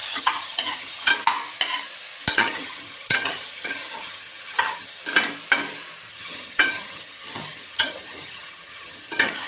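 A metal ladle stirring and scraping chopped brinjal and onions sautéing in a metal pressure-cooker pan, with irregular clinks of metal on metal, about one or two a second and sparser toward the end, over a light sizzle.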